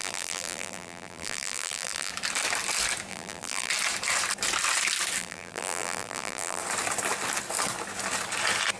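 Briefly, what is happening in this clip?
Popcorn kernels popping, irregular sharp pops that come in quick clusters with short gaps between them, over a faint steady hum.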